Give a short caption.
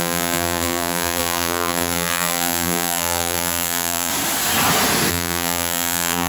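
Pressure-washer jet spraying water against a car's alloy wheel and tyre, rinsing off the cleaning foam. The spray hiss rises and falls as the jet moves.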